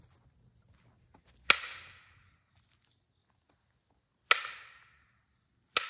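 Three loud tree knocks, wood struck hard against a tree trunk: the first about one and a half seconds in, the last two a second and a half apart, each ringing out with a short echo through the woods. A steady high insect drone runs underneath.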